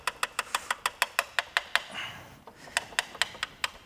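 Rapid, evenly spaced metallic clicking, about six clicks a second, with a short pause about two seconds in: a hand ratchet being worked on a fastener in an engine bay.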